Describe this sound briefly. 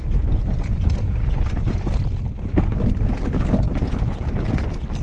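Mountain bike running fast down a rough dirt trail, heard on a chest-mounted action camera: a constant heavy wind rumble on the microphone, with many knocks and rattles as the bike jolts over the ground.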